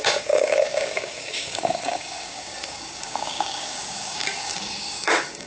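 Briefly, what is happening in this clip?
Canned drink poured into a glass mason jar mug: a steady stream of liquid whose pitch rises slowly as the glass fills.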